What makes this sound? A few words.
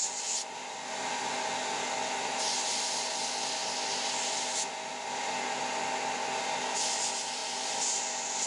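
belt sander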